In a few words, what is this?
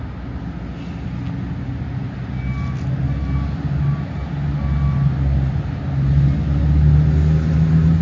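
vehicle engine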